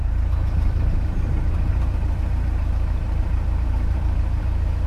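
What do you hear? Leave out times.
Narrowboat engine running steadily as the boat cruises, a low, even engine note that does not change.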